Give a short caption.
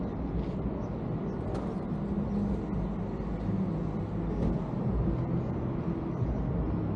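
Steady vehicle noise.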